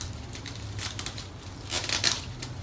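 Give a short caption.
A netted bag of pine cones being opened by hand: scattered small rustles and clicks of fingers at the knot and cones shifting.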